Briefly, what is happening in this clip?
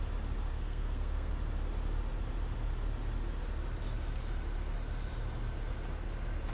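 Cabin noise of a 2023 Chevrolet Tahoe Premier on the move: a steady low rumble of road, tyre and drivetrain noise heard from the driver's seat.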